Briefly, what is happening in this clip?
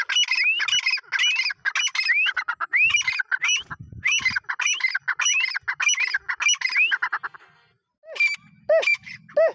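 Grey francolin (teetar) calling loudly.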